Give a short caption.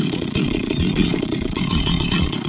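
Two-stroke chainsaw engine running.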